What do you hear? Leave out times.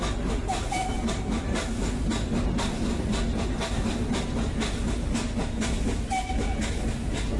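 Steam-hauled Nilgiri Mountain Railway train running uphill, heard from an open coach doorway: a steady, quick, even beat of steam exhaust and coach rattle over a low rumble from the running gear.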